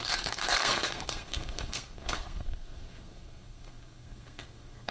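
Foil trading-card pack wrapper crinkling as it is torn open and peeled off the cards. The crinkling dies away after about two seconds, leaving only a few soft ticks.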